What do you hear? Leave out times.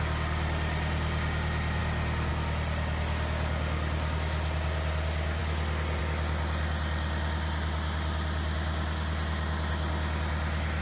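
John Deere tractor engine idling steadily with a deep, even drone.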